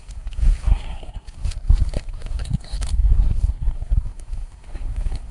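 Uneven low rumbling and buffeting on a clip-on microphone, with a few faint knocks and rustles as soil and plastic pots are handled.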